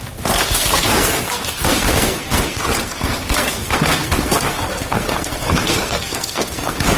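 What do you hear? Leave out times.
Sustained battle gunfire from many rifles: shots overlapping in dense volleys.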